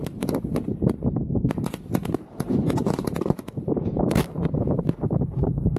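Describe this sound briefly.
Fireworks going off at close range, heard from inside the firing site: a rapid, unbroken barrage of launches and bursting shells, many sharp cracks over a heavy rumble.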